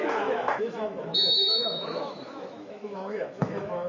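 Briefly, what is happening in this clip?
Referee's whistle.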